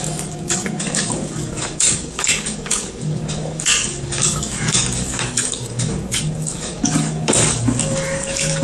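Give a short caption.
Close-up eating sounds: scattered wet clicks and smacks of chewing, and fingers squishing rice and fried fish on a plastic plate, over a low steady hum.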